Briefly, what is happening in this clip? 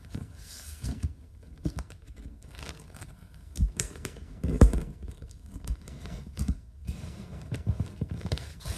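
A cardboard shipping box being opened by hand: tape tearing and cardboard flaps scraping and rustling as they are pulled apart and folded back, with a few sharp knocks and some crinkling of plastic packaging.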